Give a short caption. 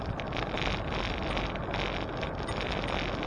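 Wind rushing over the microphone during a bicycle ride, a steady roar of noise that swells and eases a little.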